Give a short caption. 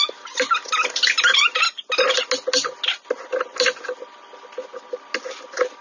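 Kitchen knife chopping green bell pepper on a wooden cutting board: irregular knocks of the blade striking the board, some in quick runs of chops and some spaced out.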